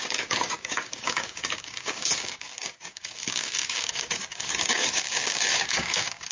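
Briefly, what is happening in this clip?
Clear plastic packaging of a Funko Pop vinyl figure being handled and pulled apart, with rustling and many irregular sharp clicks of stiff plastic.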